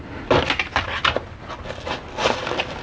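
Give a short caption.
Clicks, taps and rattles of small hard parts and a container being handled on a bench.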